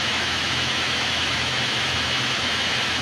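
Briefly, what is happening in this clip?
Steady recording hiss with a faint low hum, a pause in a narrated lecture.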